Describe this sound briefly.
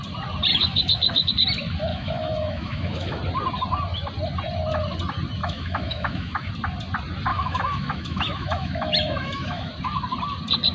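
Frogs calling at the water's edge.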